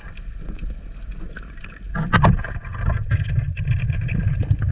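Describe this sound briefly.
Underwater sound on a diving camera: water rushing and gurgling over the housing as the diver swims.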